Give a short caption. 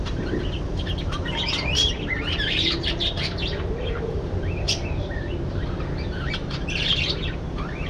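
Budgerigars chirping.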